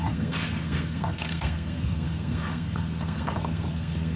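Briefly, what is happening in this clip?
Irregular small clicks and ticks of a screwdriver working the bottom-cover screws out of a Dell Inspiron 15-5570 laptop, with a few sharper taps, over a steady low hum.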